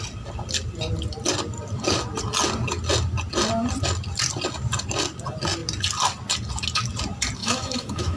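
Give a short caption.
Close-up eating sounds: wet chewing and lip smacking of rice and curry, with the soft squish of fingers mixing rice and gravy on a steel plate. There are many small sharp clicks, irregularly spaced.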